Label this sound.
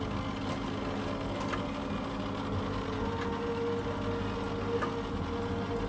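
machinery hum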